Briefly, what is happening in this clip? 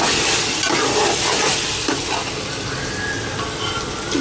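Oil and spice masala sizzling in a cooking pot while it is stirred.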